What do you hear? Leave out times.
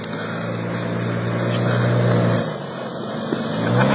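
1989 Jeep Cherokee's 4.0-litre inline-six engine running as the Jeep drives through mud.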